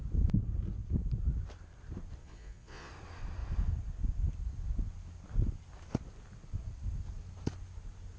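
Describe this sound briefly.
Wind buffeting a body-worn camera's microphone.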